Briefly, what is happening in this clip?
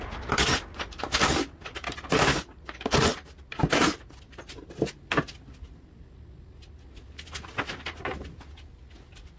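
Sharp knocks and taps on wood as a wooden birdhouse is handled and assembled.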